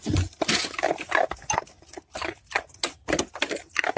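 Beagle baying with its head thrown back, in a rapid string of short, broken calls.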